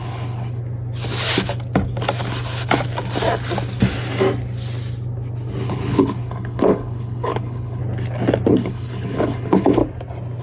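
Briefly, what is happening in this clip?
Hands untying a braided fabric cord and handling a cardboard gift box: rubbing, scraping and light taps of cord and card.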